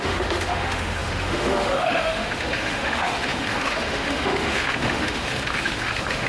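Battered tempura strips deep-frying in a wok of hot oil, the oil sizzling and crackling steadily. A single sharp click sounds just after the start.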